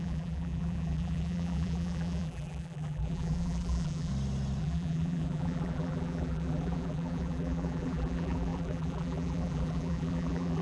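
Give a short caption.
Heavy truck's diesel engine pulling uphill, heard from inside the cab as a steady low drone over road noise.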